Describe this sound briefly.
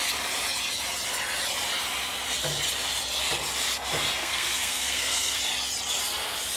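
Water-and-shampoo spray from a Prima Bathing System nozzle running steadily onto a soapy dog's coat in a stainless-steel tub.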